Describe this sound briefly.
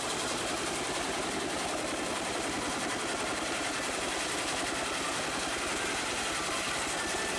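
Bell UH-1J utility helicopter's two-blade main rotor chopping in a steady, rapid beat over the whine of its turbine, the helicopter holding over the ground while soldiers come down a rope from it.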